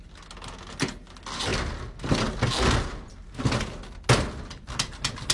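A door knocking and rattling in its frame, with the keys hanging from its deadbolt clinking. There are several sharp knocks, the loudest about two-thirds of the way in, then a quick run of clicks.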